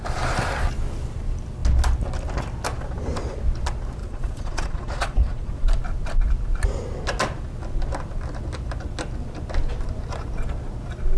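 Light, irregular plastic clicks and taps of HO scale freight cars being set down on the rails and coupled together by hand.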